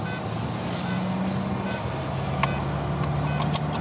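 Car engine hum and road noise heard from inside the cabin while driving, steady, with the engine note shifting slightly about halfway through and a few light clicks near the end.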